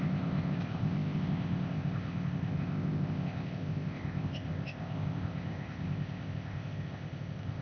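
Motorcycle engines running close by at a railway level crossing, a steady low traffic drone.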